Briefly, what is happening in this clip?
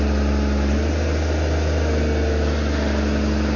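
Loader engine working under load, its pitch rising and falling as the machine scoops and carries straw-pack bedding and manure.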